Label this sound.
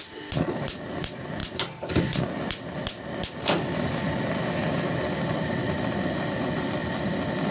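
gas burner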